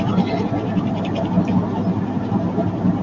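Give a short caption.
Pencil scratching on a paper sketch card in quick, short back-and-forth strokes as a dark area is shaded in. It is faint.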